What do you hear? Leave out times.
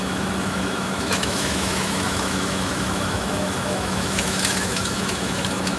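Clams stir-frying in a carbon-steel wok over a gas burner.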